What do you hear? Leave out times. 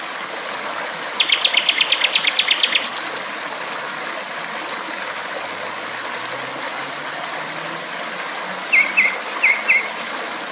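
Steady rush of flowing water, with a nightingale singing four short bursts of rapidly repeated high notes spread through.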